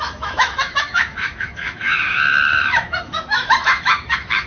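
High-pitched, cackling laughter from a person, with a drawn-out squeal about two seconds in.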